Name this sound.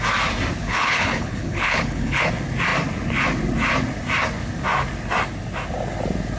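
cat brushing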